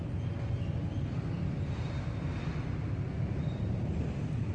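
Steady, loud, low rumble of road traffic, with motorcycles passing through the underpass beneath the railway bridge.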